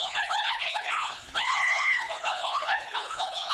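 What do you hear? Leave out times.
People screaming and laughing in excitement, with several long, high shrieks among shouts and giggles.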